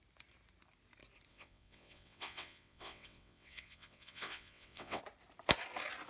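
Plastic Bakugan toy parts being handled and pushed into place: scattered small clicks and rustles, with one sharp snap near the end.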